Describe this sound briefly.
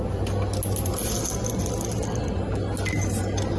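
Sparse light clicks and taps of whole allspice berries being shaken from a small spice jar into a plastic measuring spoon and tipped into a glass jar, over a faint steady hum.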